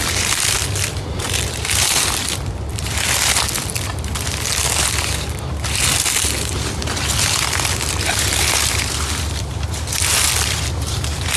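Footsteps crunching through dry fallen leaves at a steady walking pace, about one step every half to one second.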